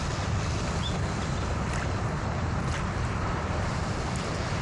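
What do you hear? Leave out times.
Wind buffeting the microphone: a steady low rumble with a hiss above it.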